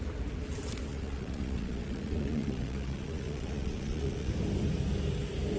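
Steady light rain, a little more than a drizzle, falling as an even hiss, with a low rumble on the microphone underneath.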